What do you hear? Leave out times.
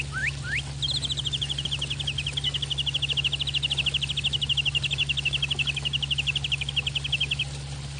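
Juvenile white-rumped shama singing.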